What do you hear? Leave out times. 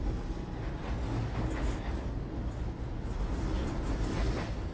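Tatra T3 tram heard from inside the passenger car as it picks up speed and runs along the track: a steady low rumble of wheels and running gear, with frequent clicks and knocks from the rails and joints.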